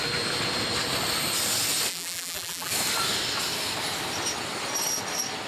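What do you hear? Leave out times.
Steam train hauled by a PB15 class 4-6-0 locomotive passing by on the rails.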